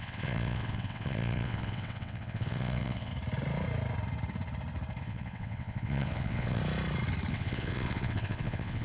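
Pre-1965 British trials motorcycle engine running close by, its pitch rising and falling again and again as the throttle is opened and closed.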